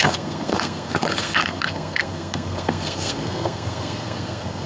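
Handling noise from a backup-alarm housing being turned over in the hands: a quick run of sharp clicks, taps and scrapes in the first two seconds or so, then only a few faint ones.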